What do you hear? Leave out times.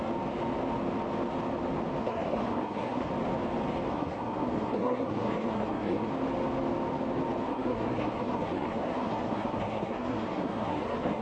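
Polysius vertical roller mill running.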